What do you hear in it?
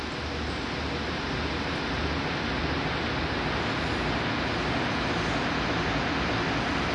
Sound effects > Other
End-of-the-world environment (Ambiente do fim do mundo) no tail
This is an effect to use for: anguish, evil, bad things, shortness of breath, madness, irritation, dread, terror, cemetery, bleeding, and even the end of times.
ambiente, anguish, angustia, dor, environment, Espaco, pain, space, subterrneo, Tensao, tension, terror, underground